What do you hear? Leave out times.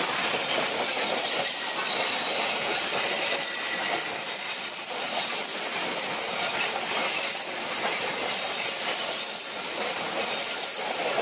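Executive-class passenger coaches of a train rolling past at close range, steel wheels running over the rails in a steady, loud rumble.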